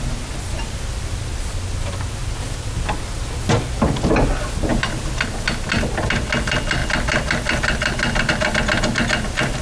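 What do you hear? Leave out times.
Ratchet of a hand-levered come-along hoist clicking as its handle is pumped to drag logs.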